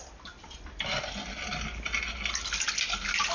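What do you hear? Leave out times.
Pond water splashing and dripping as a hand net is swept through a garden pond.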